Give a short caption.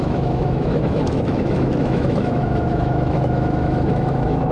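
Go-kart engine running steadily while the kart is driven around the track, heard close up from the driver's seat, with a higher whine that comes and goes several times.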